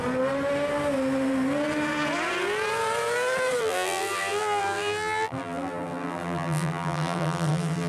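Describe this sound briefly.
Race car engines revving hard on an ice track, their pitch climbing and dipping with throttle and gear changes, with one stretch held at steady high revs.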